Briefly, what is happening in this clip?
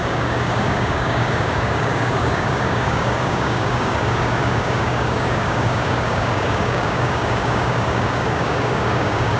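Hydroelectric generating unit (water turbine and generator) running.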